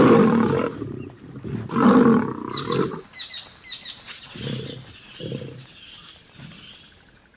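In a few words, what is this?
lion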